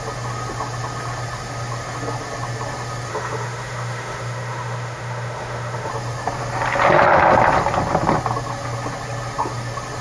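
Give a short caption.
Cut vegetables tipped and scraped with a knife off plates into a frying pan of water.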